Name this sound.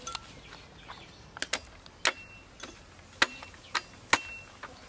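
snaps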